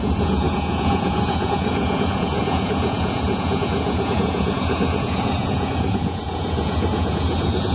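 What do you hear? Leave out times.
Old 3/4-ton pickup truck's engine running steadily at idle, an engine the owner believes is blown, with oil getting into the radiator.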